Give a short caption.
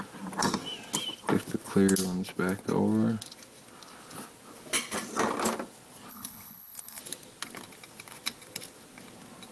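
Plastic clicks and light clatter from a GM PCM wiring-harness connector being handled and fitted together, its housing, cover and terminals knocking and snapping with scattered sharp clicks throughout.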